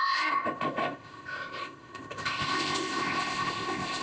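A few light metal knocks as an aluminium saucepan of freshly boiled milk is taken off the gas stove. Then, from a little past halfway, a steady splashing pour as the milk goes from the pan into a ceramic mug.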